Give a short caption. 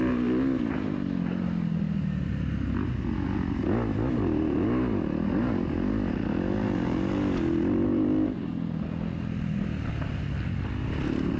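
Motocross dirt bike engine heard from on the bike, revving up and down again and again as the rider accelerates and backs off around the track.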